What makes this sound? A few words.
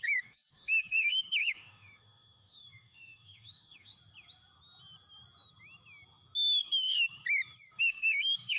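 magpie-robin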